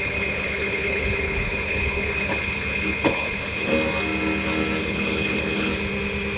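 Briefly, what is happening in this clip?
Defu 368A laser key cutting machine's motor running steadily with a whine, its cutter bit tracing and milling along a side-cut (laser) car key blade that is already cut.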